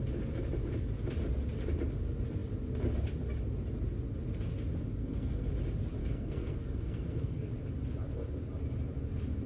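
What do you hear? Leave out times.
Cabin sound of a double-decker bus on the move: the engine running under a steady low rumble of road noise, with frequent small rattles and clicks from the bodywork.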